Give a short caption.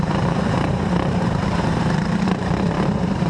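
Racing kart's clone engine, a small single-cylinder four-stroke, running steadily, heard close up from the kart itself, with no big revving up or down.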